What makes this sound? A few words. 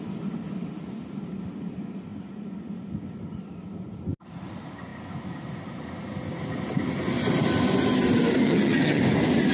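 train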